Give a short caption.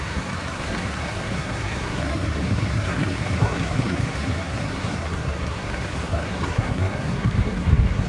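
A loud siren warbling very rapidly.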